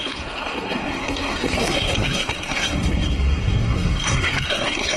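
Mountain bike rolling down a dirt and rock trail: tyres running over dirt and stones with a steady low rumble, and the bike rattling and clicking irregularly as it hits bumps.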